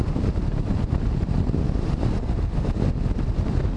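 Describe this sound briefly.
Wind rushing over the microphone over the steady running of a BMW F 850 GS's parallel-twin engine while riding, an even rumbling noise with no change in pace.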